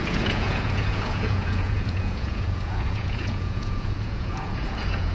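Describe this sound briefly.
Outdoor city ambience: a steady low engine rumble under a haze of distant traffic noise.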